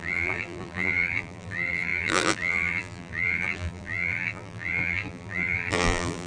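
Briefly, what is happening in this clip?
An animal calling over and over.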